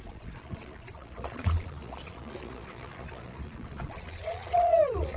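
Water and wind noise alongside a boat, with a low rumble, as a sailfish is held in the water beside the hull for release. About five seconds in, a person whoops once, the pitch falling.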